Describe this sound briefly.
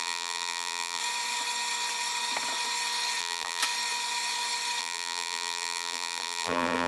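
KitchenAid bowl-lift stand mixer's motor running with the dough hook turning through flour and liquid in the steel bowl, a steady whine.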